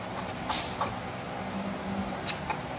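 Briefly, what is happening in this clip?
Baby macaque sucking milk from a plastic bottle: soft, irregular clicking and ticking sounds of sucking at the teat.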